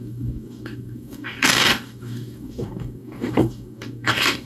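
Star Model S pistol being pushed into a Cytac MegaFit polymer holster: small clicks and scrapes of metal on plastic, with a short loud scrape about two seconds in and another near the end. The fit is tight and the holster's retention has not yet locked.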